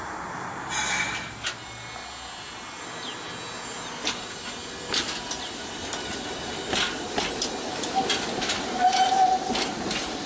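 Hiroshima Electric Railway 800-series streetcar running along its track: a steady rumble of wheels and motor with scattered sharp clacks of the wheels on the rails. A short squealing tone about eight seconds in is the loudest moment.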